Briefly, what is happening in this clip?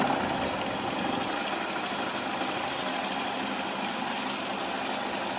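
Belt-driven 3D-printed Pelton turbine and generator running under water jets: a steady tone over a rushing noise.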